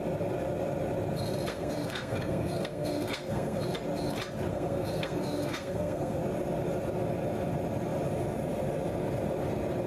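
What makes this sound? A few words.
hammer and anvil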